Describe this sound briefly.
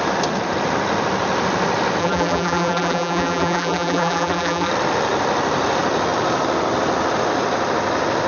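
Ingersoll Rand XHP1170 portable air compressor running steadily, its Caterpillar C15 six-cylinder diesel engine and screw airend heard up close inside the open canopy.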